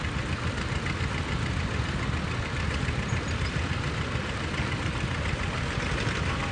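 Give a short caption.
Small tractor engines running steadily while plowing, with a low, rapid pulse and no break.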